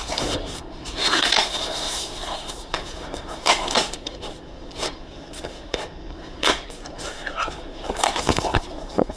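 Plastic audio cassette cases clicking and clacking as they are handled and pulled from a rack: scattered sharp clicks, with a quick run of them near the end.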